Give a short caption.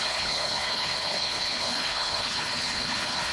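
Large sawmill band saw running and cutting lengthwise through a thick wooden slab: a steady high whine over hiss.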